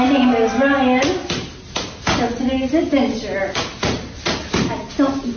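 Cheerleaders shouting a cheer chant in long, drawn-out syllables, with a run of sharp claps starting about one and a half seconds in and continuing between shorter shouted phrases.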